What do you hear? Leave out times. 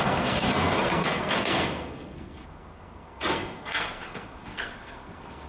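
Doors opening and shutting. There is a long swinging, scraping noise that ends in a sharp knock.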